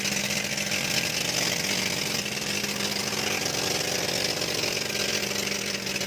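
An outrigger bangka's engine running steadily while the boat is under way: a loud, even drone.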